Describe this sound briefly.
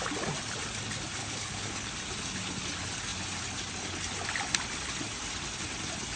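Steady trickle of running water in a garden koi pond.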